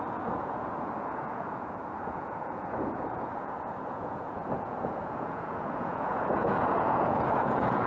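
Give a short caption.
Road traffic recorded on an action camera's built-in microphone: cars passing on the road with a steady hiss of tyres and engines.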